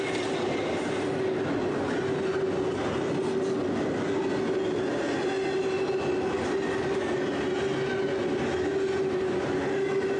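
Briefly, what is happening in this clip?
Double-stack intermodal container train rolling past close by: a loud, steady rumble of wheels on rail, with a steady tone running through it.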